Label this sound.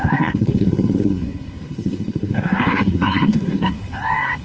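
motorcycle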